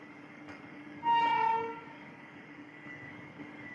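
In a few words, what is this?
train horn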